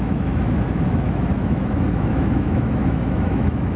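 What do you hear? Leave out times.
Steady low rumble of a Boeing 767-300 airliner cabin in cruise flight: engine and airflow noise, even and unbroken.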